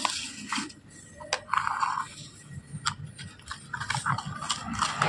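Small plastic spatula stirring and scraping wet slate-pencil powder in a plastic toy pot: gritty scrapes mixed with light clicks of plastic on plastic, with a longer scrape about one and a half seconds in.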